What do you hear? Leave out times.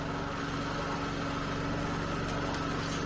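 Yamaha EF2800iSE inverter generator engine running.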